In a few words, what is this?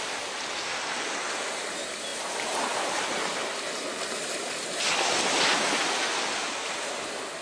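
sea waves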